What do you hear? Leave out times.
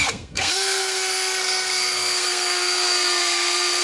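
Brushless cordless drill in drill mode (no hammer), with a 7 mm bit boring into steel angle bar.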